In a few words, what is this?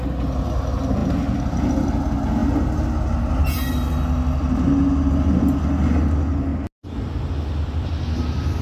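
diesel locomotive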